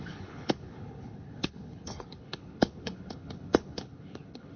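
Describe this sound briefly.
Hammer blows on a blacksmith's anvil, forging hot truck leaf-spring steel into an axe head.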